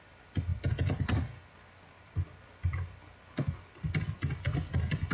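Computer keyboard being typed on. A short run of keystrokes comes about half a second in, then a few single key presses, then a quicker run of keystrokes in the second half.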